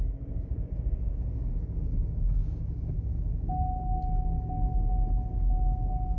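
Ford Endeavour's seatbelt-warning chime starting about three and a half seconds in, a high beep pulsing about twice a second, because the driver's seat belt is not fastened. Under it, steady road and engine rumble inside the moving car's cabin.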